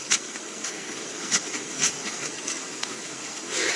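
A Livescribe smartpen writing on paper: faint pen-on-paper scratching with a few light ticks of the pen tip.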